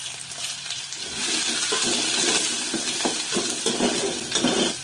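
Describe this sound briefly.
Chopped onions frying in hot oil in a metal pot, sizzling loudly and stirred with a spoon.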